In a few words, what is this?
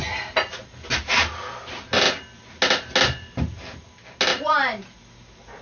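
breathing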